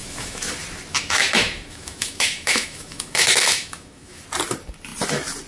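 Thin plastic packaging bag crinkling and rustling in irregular bursts as hands pull it open and off the unit inside.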